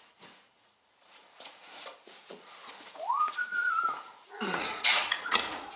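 Clunks, knocks and rattles of a Jeep Wrangler door being handled and taken off, with a brief high whine that rises and then wavers about three and a half seconds in, and the loudest clatter about four and a half seconds in.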